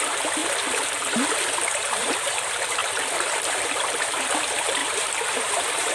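Stream water running steadily past the bank, with a faint short chirp about a second in.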